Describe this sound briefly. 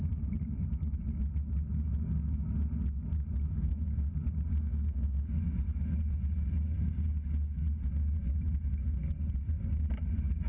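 Steady low rumble of wind and road noise on a handlebar-mounted GoPro Hero3+ while riding a road bike.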